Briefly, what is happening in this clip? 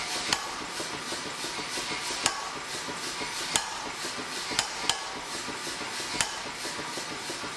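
Power hammer forging a red-hot block of forklift-tine steel.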